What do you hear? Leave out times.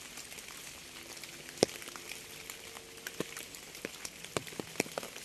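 Steady rain falling, a constant hiss with many individual drops ticking sharply close by.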